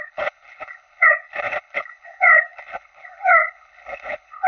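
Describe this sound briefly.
Caged Alexandrine parakeets calling.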